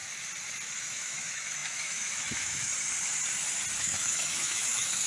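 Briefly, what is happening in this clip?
Miniature steam locomotive No. 1002 The Empress running past close by, growing steadily louder as it nears: a steady hiss over a low rumble from the wheels on the track.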